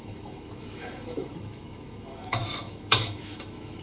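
Wooden spatula stirring curry in a saucepan, with two sharp knocks about half a second apart a little past halfway as the spatula taps against the pot. A low steady hum runs underneath.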